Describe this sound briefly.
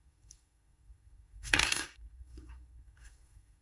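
Small metal parts of a military pocket signal lamp's steel housing being pried apart and handled.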